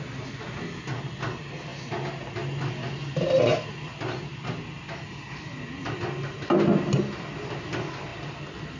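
Steady hiss of a gas burner heating a boiling stainless steel steamer pot, with two metal clanks of the steamer's pot and lid, a softer one about three and a half seconds in and a louder one near seven seconds in.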